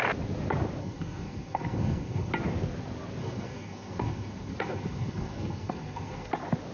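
Tennis ball struck back and forth by wooden rackets during a rally on a grass court: a string of sharp, irregularly spaced pocks of racket on ball, over a faint background murmur.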